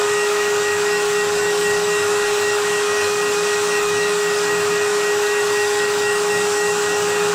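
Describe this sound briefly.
High-speed CNC router spindle running with a steady high-pitched whine, while the dust extraction runs under it as a constant rushing hiss.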